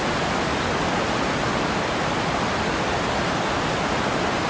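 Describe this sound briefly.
Steady roar of a waterfall, an even rushing hiss without breaks.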